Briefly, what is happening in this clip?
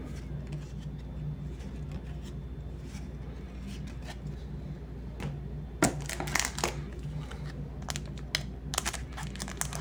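Foil Magic: The Gathering booster pack wrapper being torn open and crinkled by hand.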